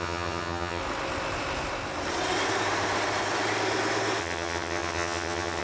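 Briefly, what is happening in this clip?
Heavy diesel engine of a Faun SLT 50 8x8 tank transporter running steadily under load while it hauls a laden trailer through sand.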